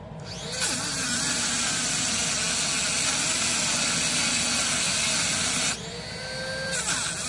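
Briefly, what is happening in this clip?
Rotary tool (Dremel) spinning a reinforced cut-off disc and grinding into the metal plier jaw of a multitool: a high whine with a hiss, its pitch wavering as the disc is pushed into the cut.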